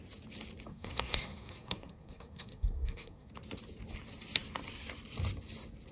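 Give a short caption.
A sheet of paper crinkling and rustling as fingers fold it and press in the creases of a paper airplane, in a string of small crackles.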